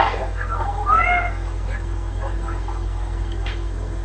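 Two short high-pitched vocal cries, one at the very start and one about a second in that rises then falls in pitch; faint light knocks follow.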